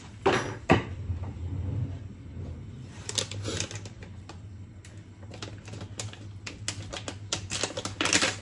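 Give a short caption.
Dried rosemary being shaken out of its container onto a raw steak: scattered clicks and taps.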